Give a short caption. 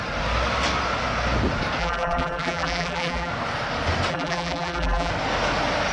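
Diesel engine of a Caterpillar 773F off-highway haul truck running steadily as the truck manoeuvres on rough ground, a dense low rumble of heavy machinery.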